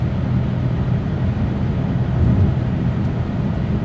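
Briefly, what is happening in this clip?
Steady running noise inside an E6-series Shinkansen car at speed: a low, even rumble and hum of the train rolling along the track.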